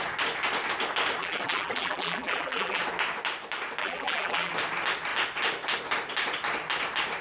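A small audience applauding, with individual hand claps standing out in a dense, steady patter of clapping.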